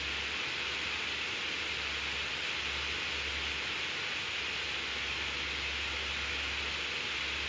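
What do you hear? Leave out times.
Steady background hiss.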